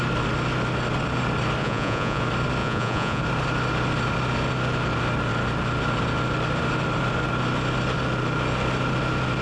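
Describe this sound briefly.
Four-wheeler (ATV) engine running steadily while riding, its pitch holding even throughout with no revving or gear changes.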